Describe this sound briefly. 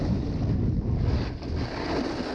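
Wind rushing over an action camera's microphone mixed with a snowboard scraping and carving over hard-packed snow.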